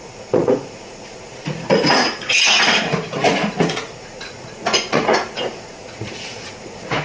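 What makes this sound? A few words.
dishes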